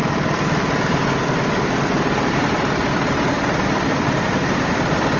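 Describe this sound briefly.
Several grass chopper machines driven by small stationary engines, all running together in a steady, loud mechanical din.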